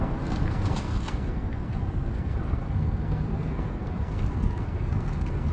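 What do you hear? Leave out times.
City street traffic: cars passing through an intersection, with a steady faint tone over the road noise.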